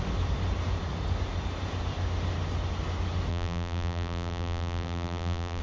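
Steady low rumble of a small boat under way, its engine and water noise mixed with wind buffeting the microphone.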